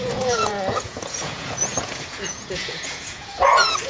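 English setter puppies whining at a kennel fence, with wavering pitched whimpers in the first second and faint high squeaks after. A short, louder yip comes near the end.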